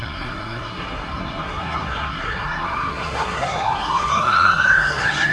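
A siren-like wail that rises steeply in pitch over the last two seconds, with fainter gliding tones before it, over a steady low rumble.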